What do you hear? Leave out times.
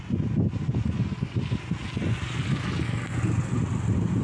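Wind buffeting the microphone over the rumble of road traffic, with motorcycles passing on the bridge.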